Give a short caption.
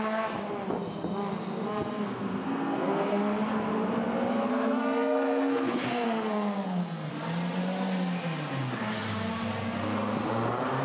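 Rally car engines revving hard. The pitch climbs and drops again and again as the cars accelerate, shift and slow through the stage.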